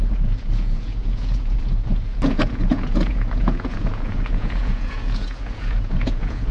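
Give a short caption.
Mountain bike riding a gravel forest track: a steady low rumble of tyres rolling and wind buffeting the bike-mounted camera's microphone.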